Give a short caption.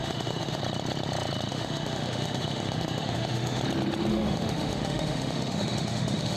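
Maru SV20 brush cutter's small petrol engine running steadily at idle.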